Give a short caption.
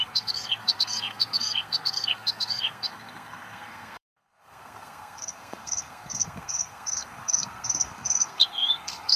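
Male bluethroat singing: bursts of fast, high repeated notes running into varied twittering phrases.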